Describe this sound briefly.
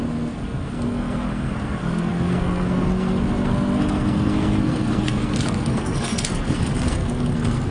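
Subaru Impreza's flat-four engine heard from inside the cabin, revving up and falling back over and over as it is driven hard through the gears, with knocks and rattles throughout.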